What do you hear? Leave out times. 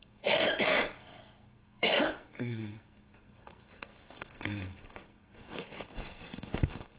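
A woman coughing.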